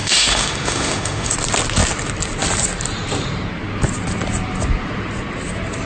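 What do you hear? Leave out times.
Clear plastic sleeve crinkling in handling as a folded paper instruction sheet is slid out of it.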